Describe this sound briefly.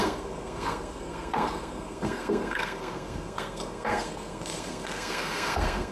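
Irregular knocks and thuds of things being handled and set down on a hard floor, among them a cardboard cat scratcher being put in place; about five separate knocks.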